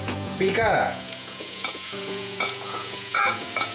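Chopped onion scraped off a plate with a plastic spatula into hot olive oil with garlic; the oil sizzles, a steady hiss that grows louder about a second in as the onion goes in, with short taps of the spatula against the plate and pan.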